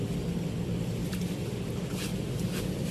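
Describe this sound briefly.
A steady low rumble.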